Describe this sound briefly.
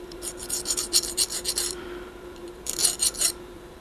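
Small hand file rasping on a small clarinet thumb-rest part held in the fingers, taking a small piece off.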